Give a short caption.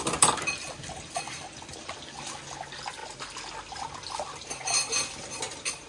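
Kitchen tap running steadily into a sink during dishwashing.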